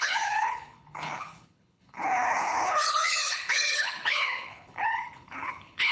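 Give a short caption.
A puppy whining and yipping in a run of short, high, sliding cries.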